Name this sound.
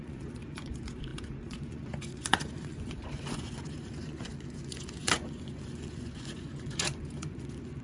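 shrink wrap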